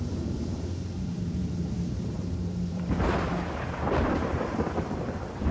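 Thunderstorm: steady rain with a low rolling rumble of thunder, swelling into louder thunderclaps about two and a half to three and a half seconds in and again near the end.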